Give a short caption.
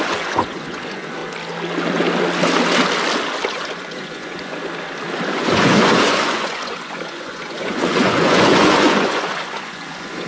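Sea waves washing in on the shore.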